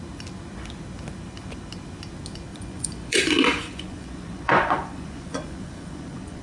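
Kitchenware knocked down on a countertop: a quick double clatter about three seconds in, then a single sharp knock with a short ring a second later. These are the sounds of the glass sauce jar and utensils being put down and picked up.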